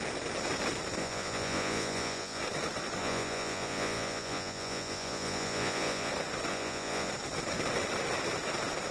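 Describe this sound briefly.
A motorcycle on the move, heard as a steady rush of wind and road noise over the microphone with the engine underneath and some crackly buffeting. It eases off for a while in slow traffic.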